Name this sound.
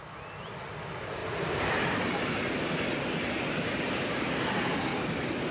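train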